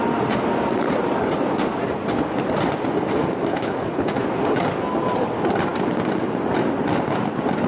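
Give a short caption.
Aerial fireworks going off in a continuous barrage: many shell bursts and crackles in quick succession, overlapping into a steady din.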